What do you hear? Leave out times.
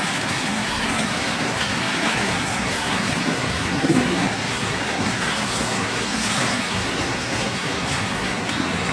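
Freight train of covered hoppers and boxcars rolling past close by, a steady rumble of steel wheels on rail.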